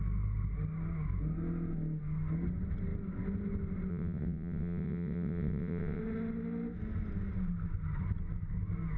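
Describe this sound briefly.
Race car engine heard onboard at speed. It climbs in pitch under acceleration and drops sharply at each of several gearchanges.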